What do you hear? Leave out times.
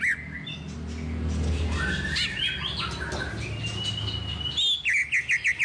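Cucak ijo (green leafbird) singing loudly.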